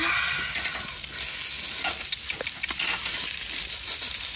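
Meat and vegetable skewers sizzling over a charcoal grill, a steady hiss with scattered sharp crackles and clicks.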